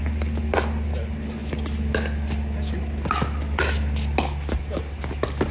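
Pickleball rally: six sharp pops of paddles striking a plastic pickleball over about five seconds, then a few lighter taps near the end. A steady low hum runs underneath.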